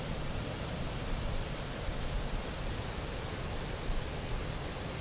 Koluszki, Poland - waterfall
Zoom H4n, dam on the river Mroga.
11 July 2012, 21:45